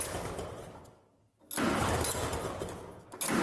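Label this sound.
pull starter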